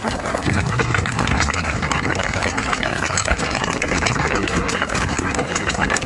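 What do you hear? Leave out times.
Beef stew bubbling at a boil in a large wide pan, the broth crackling and spluttering steadily, while a stream of beaten egg is poured into it.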